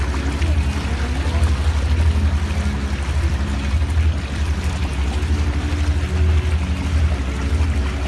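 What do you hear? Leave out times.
Sailing catamaran under way: a steady low rumble with water rushing and swishing along the hulls.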